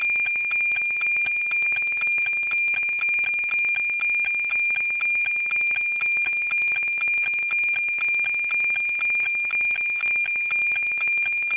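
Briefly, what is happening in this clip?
The NOAA-19 weather satellite's analogue APT image signal, received at 137.1 MHz and demodulated to audio.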